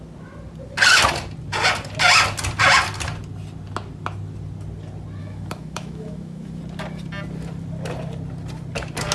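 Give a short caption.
Handling noise from an RC truck and its transmitter.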